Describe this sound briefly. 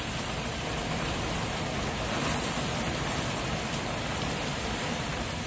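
Heavy rain pouring down steadily in a thunderstorm.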